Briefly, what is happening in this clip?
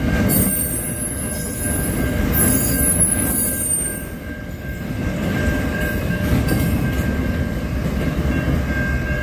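Freight train of container wagons rolling past at a level crossing: a continuous low rumble of wheels on rail, with high wheel squeal breaking out in short bursts several times. A steady high tone runs underneath.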